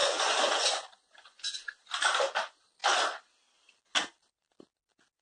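Plastic toy kitchen pieces being handled and knocked together: a rustling clatter in the first second, then a few short rattles and a couple of sharp clicks.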